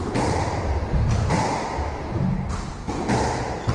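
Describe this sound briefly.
Squash rally.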